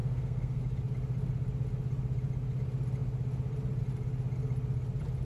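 1970 Pontiac GTO's 461-cubic-inch fuel-injected V8 with a full 3-inch exhaust, running at a steady, low engine speed while cruising, heard from inside the cabin as a low, even exhaust note that neither rises nor falls.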